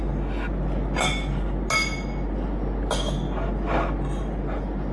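Metal fork clinking against a ceramic bowl while food is scooped up: four short, light clinks about a second apart.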